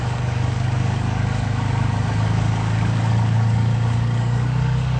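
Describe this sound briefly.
Engine of an Arctic Cat utility vehicle running steadily as it drives and plows snow.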